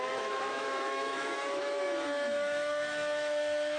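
Honda CBR sport bike engine held at high revs for a burnout, its note steady and creeping slightly higher. A second engine's revs fall away about two seconds in.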